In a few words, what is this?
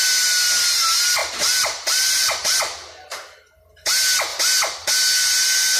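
air ratchet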